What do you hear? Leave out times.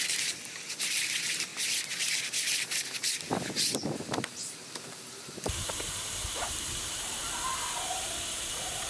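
Window screen being scrubbed through the brushes of a Xero screen cleaner: a run of rasping, irregular brush strokes across the mesh.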